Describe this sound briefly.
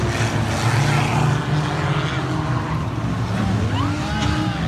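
A pack of enduro stock cars racing around a short oval, many engines running together in a dense, steady drone.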